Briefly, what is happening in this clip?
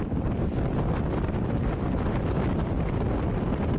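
Steady wind noise buffeting the microphone, a continuous rushing that is heaviest in the low end.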